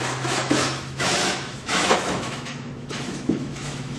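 Cardboard packaging scraping and rustling as a long cardboard tube is slid out of a shipping box, in a run of uneven scrapes.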